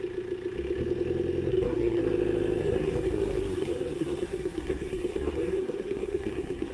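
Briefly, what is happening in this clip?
Engines of off-road vehicles running during a mud recovery, as a Willys-type jeep tows a stuck Land Rover Defender on a strap.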